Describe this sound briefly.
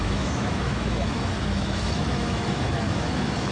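Steady low engine rumble, with road traffic noise.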